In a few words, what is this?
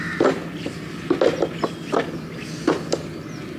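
yard work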